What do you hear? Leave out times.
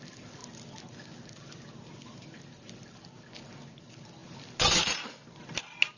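Dissection handling noises: gloved hands and a metal probe working wet, preserved tissue in a cat's neck, with small wet ticks.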